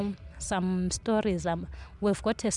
Binga Craft Centre, Zimbabwe - Linda Mudimba – education for rural women like me…
We are sitting with Linda in front of the Binga Craft Centre. I caught up with her here after Linda had a long day of working on deadlines in Basilwizi’s office. We are facing the busiest spot in the district; the market, shops, bars and taxi rank paint a vivid ambient backing track… Linda tells about the challenges that education poses to people from the rural areas and to women in particular; as well as the added challenge young BaTonga are facing as members of a minority tribe in Zimbabwe…